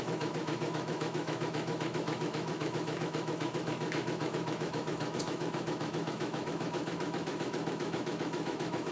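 CNY E900 portable computerized embroidery machine stitching a design, its needle running in a fast, steady, even rhythm.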